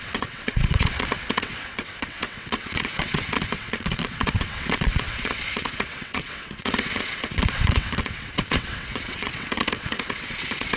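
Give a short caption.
Fireworks display: rockets and aerial shells going off in a dense, rapid run of cracks and bangs.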